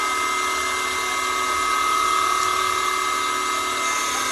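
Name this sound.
hose crimper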